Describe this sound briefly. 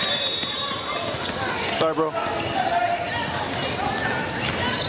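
Basketballs bouncing on a hardwood gym floor amid indistinct chatter of many voices.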